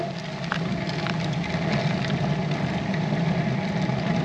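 Wind and road noise on the microphone of a camera mounted on a road bike rolling off slowly, heard as a steady rumble, with one sharp click right at the start.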